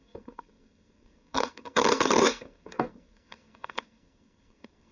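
Hands handling a cardboard card box and its paper insert: a brief rustling scrape about two seconds in, then a few light taps.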